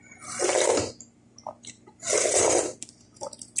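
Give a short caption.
A person eating close to the microphone: irregular chewing with crunches of raw vegetables such as cabbage leaves and green beans, several of them loud. A faint low hum runs underneath.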